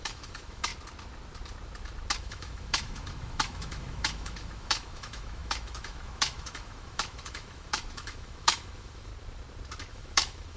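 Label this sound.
clicks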